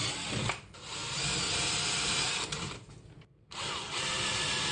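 Cordless DeWalt drill with a half-inch masonry bit boring holes through drywall, running at speed in three bursts with brief stops just before a second in and again around three seconds in.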